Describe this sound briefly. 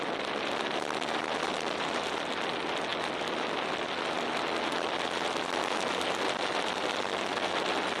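Onboard sound of a radio-controlled E-flite Maule M7 model plane in flight: steady wind rush over the camera with the hum of its electric motor and propeller underneath.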